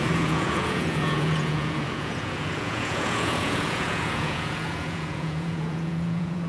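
A motor vehicle engine running with a steady hum, over a wash of road traffic noise.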